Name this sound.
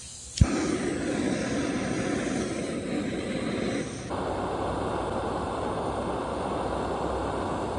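camp stove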